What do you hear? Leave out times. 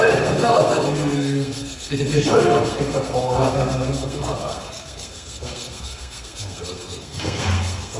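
Indistinct men's voices in a large gym.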